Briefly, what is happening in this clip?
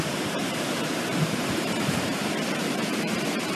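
Fast-flowing mountain river rushing over rapids, a steady, even rush of water.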